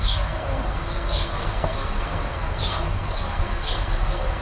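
A small bird chirping over and over: short, high, falling chirps, about two a second, over a low rumble.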